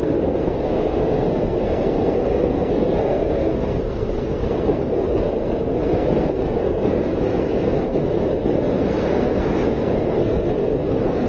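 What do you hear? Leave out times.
Steady wind rushing over the action camera's microphone on a moving 1986 Yamaha Maxim X motorcycle, with the bike's running noise underneath.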